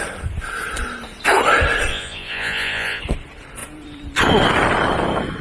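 A hiker's heavy breathing after an uphill walk: two long, breathy exhales, one about one and a half seconds in and one about four and a half seconds in, with a faint click between them.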